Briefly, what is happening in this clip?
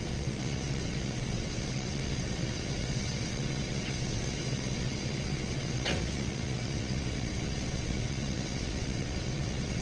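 1996 bucket truck's engine running steadily with a low drone.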